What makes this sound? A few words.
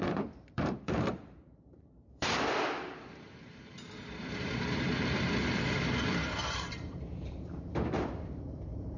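gunshot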